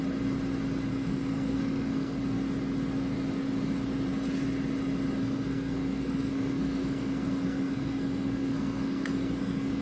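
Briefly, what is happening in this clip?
Air fryer running while it preheats: a steady motor-and-fan hum with one constant tone.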